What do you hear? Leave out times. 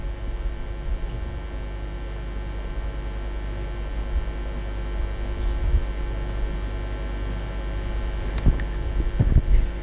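Steady electrical mains hum on a sound system's microphone line.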